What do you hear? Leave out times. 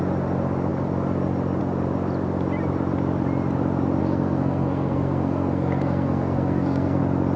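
The lake freighter Tecumseh's engines running as it passes.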